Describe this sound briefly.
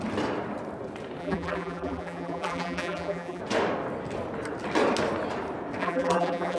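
Foosball table in play: sharp, irregular knocks and clacks of the ball being struck and trapped by the players' figures and of the rods banging, some much louder than others, over background chatter.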